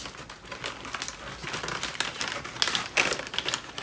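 Crinkling and rustling of MRE ration packaging being handled: a plastic-and-foil food pouch sliding against its cardboard sleeve, with scattered small clicks, growing louder near the end.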